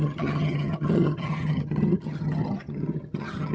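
Koch's hartebeest giving a run of short, deep calls, about two a second.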